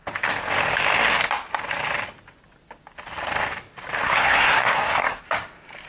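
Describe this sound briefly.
Silver Reed LK-150 knitting machine carriage being put back on the needle bed and slid along it.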